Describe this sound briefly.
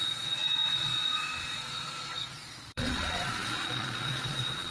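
Electric pressure washer running with a steady high whine, its jet spraying water through rubber intake hoses.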